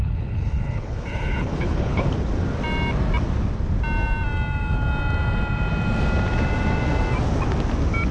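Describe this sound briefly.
XC Tracer Maxx paragliding variometer sounding a long steady tone that sags slightly in pitch.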